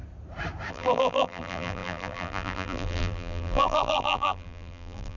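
Men laughing loudly in two bursts, a short one about a second in and a longer run of rapid 'ha-ha' pulses near the middle, over the low, steady idle of the truck's engine in the cabin.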